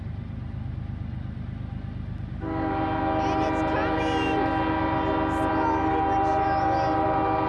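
Approaching locomotive's air horn sounding one long, steady blast of several notes together, starting about a third of the way in, over a low rumble.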